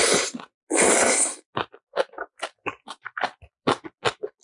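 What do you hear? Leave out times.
Close-miked eating of spicy black bean ramen noodles: quick wet chewing clicks throughout, broken by several longer slurps.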